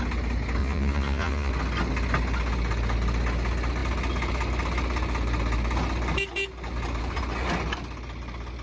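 Diesel engines of a JCB 3DX backhoe loader and a tractor running steadily. A short horn toot sounds about six and a half seconds in, and the engine noise is a little quieter after it.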